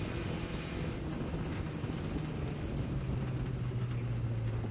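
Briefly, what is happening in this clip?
Dirt track race car's engine, heard from inside the cockpit under racing load. Its revs fall and climb again in a repeating cycle, easing off into each turn and accelerating back out down the straights, over about two and a half laps.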